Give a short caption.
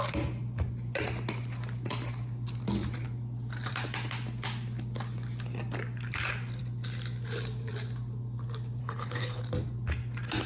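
Crinkling and rustling of packaging with scattered clicks and taps as supplement bottles and pill packets are opened and handled, over a steady low hum.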